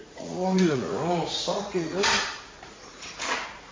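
An indistinct male voice speaking for about two seconds, with a sharp click near the end of it and a few light handling knocks afterwards.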